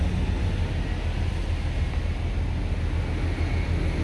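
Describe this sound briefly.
Busy city-square street ambience: a steady low rumble of traffic, with a few short sharp clicks scattered through.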